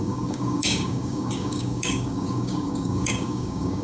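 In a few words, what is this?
cutlery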